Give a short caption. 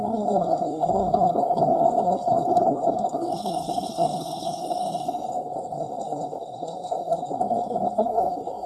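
Scuba regulator exhaust bubbles gurgling steadily underwater as divers breathe.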